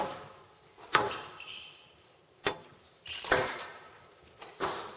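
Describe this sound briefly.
Squash rally.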